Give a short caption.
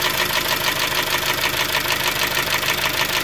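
Honda K20A4 2.0-litre four-cylinder idling with a rapid, even knocking-tapping that a fresh valve adjustment has not cured. The owner now suspects a connecting rod or rod bearing moving around in the bottom end.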